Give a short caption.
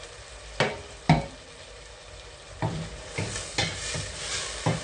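Food sizzling in a stainless-steel pot on a gas burner.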